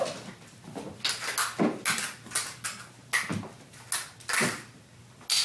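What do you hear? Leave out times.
Kittens' paws scampering, jumping and landing on a hardwood floor: an irregular run of quick taps and thumps.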